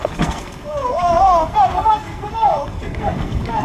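Mountain bike rattling and clattering over rocks and loose dirt on a steep descent, with a steady rush of wind on the helmet camera's microphone. A voice calls out in a wavering high pitch through the middle.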